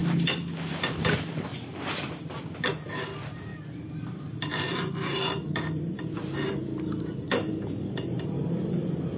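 A hand wrench working bolts on a Honda Revo Absolute's engine: scattered metal clicks, clinks and scrapes, with a denser rasping run about four and a half seconds in, as the engine is opened for cam chain removal.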